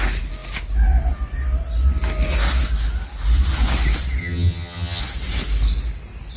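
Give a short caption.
Outdoor ambience.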